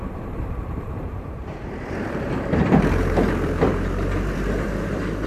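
Motor vehicle engine running, a low steady rumble that grows louder about two and a half seconds in.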